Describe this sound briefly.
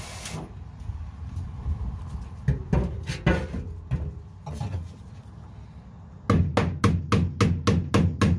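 An aerosol can hisses briefly as it sprays the car's tar sound-deadening mat on the steel floor pan, frosting it white.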